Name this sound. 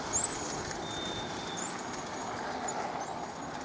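road traffic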